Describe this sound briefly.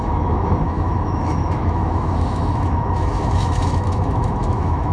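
Seoul Ui-Sinseol Line UL000-series two-car light-rail train running at speed through a tunnel.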